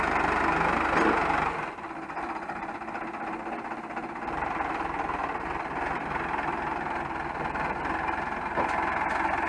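Tractor engine running steadily, the sound dropping a little quieter about one and a half seconds in and then holding.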